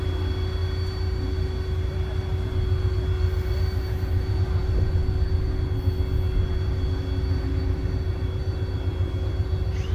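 VIA Rail F40PH diesel locomotive approaching slowly, its engine giving a steady low rumble with a faint steady whine above it.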